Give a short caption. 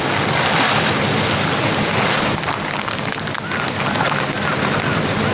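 Clicking and rustling as small shrimp are handled out of a plastic bag over a bowl of cabbage.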